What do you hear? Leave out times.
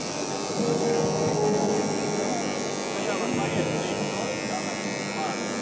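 Handheld electric engraving pens buzzing steadily as they etch lines into clear acrylic sheets, with faint voices behind.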